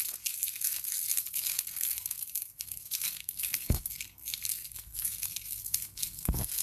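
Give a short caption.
Close-up crinkling and crackling of a small plastic snack wrapper.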